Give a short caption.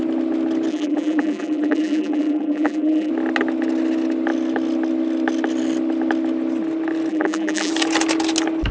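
Pencil eraser rubbing on drawing paper.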